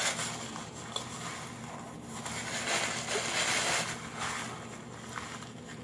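Soft rustling of a paper tissue being handled and pressed to the lips, in a few short noisy bursts that are loudest about three to four seconds in, with a small click about a second in.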